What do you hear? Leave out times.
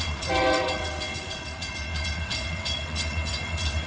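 Three diesel freight locomotives sound a multi-tone air horn at a grade crossing.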